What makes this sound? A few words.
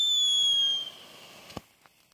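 firework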